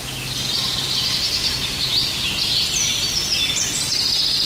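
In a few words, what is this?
nature ambience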